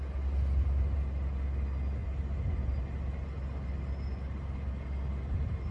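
2007 Ford Edge's 3.5 L V6 idling, a steady low rumble.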